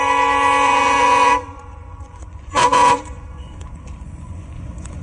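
Diesel locomotive horn of an approaching express train: one long blast that cuts off about one and a half seconds in, then two short toots close together about three seconds in. A low rumble of the train rises towards the end.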